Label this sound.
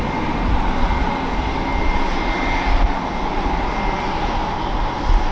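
train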